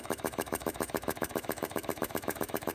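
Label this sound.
model engine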